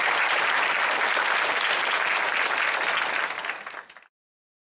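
Audience applauding after a lecture ends, a steady dense clapping that fades out and stops about four seconds in.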